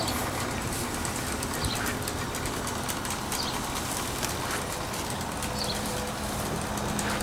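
Outdoor background hiss with a bird's short falling call repeating faintly every second or so.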